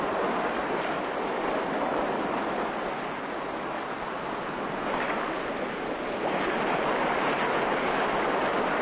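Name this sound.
ocean waves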